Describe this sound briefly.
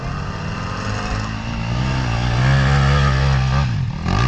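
Several enduro motorcycles revving hard on a muddy climb, their engines rising and falling in pitch again and again. The riders are working the throttle as the rear wheels spin and throw mud on the waterlogged, slippery track.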